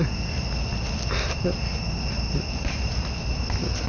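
Crickets chirring in a steady, high, unbroken drone. Two short clicks come in the second half.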